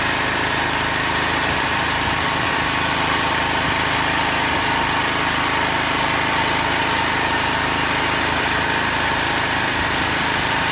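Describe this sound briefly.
An engine running steadily at an even speed, with no change in pitch or level.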